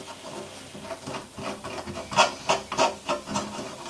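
A hand tool scraping and rubbing against the inside of a carbon fibre hull in short repeated strokes, which grow louder and come about three a second in the second half, as epoxy is worked in around the jet pump housing.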